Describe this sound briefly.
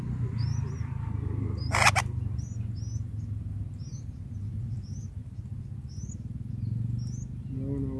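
Bulbul nestlings begging.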